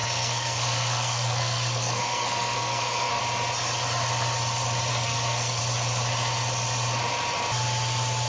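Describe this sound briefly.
Benchtop belt sander running steadily while a wooden spatula is held against the belt: a steady motor hum and high whine under a rough sanding hiss. The whine dips slightly in pitch now and then.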